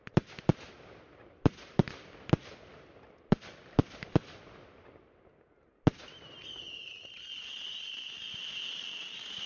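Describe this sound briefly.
Fireworks going off: a quick, irregular run of sharp bangs, each trailing off in echo.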